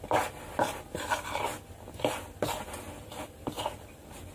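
A spoon knocking and scraping against the inside of a metal mixing bowl while thick corn fritter batter is stirred, giving irregular short knocks about two a second.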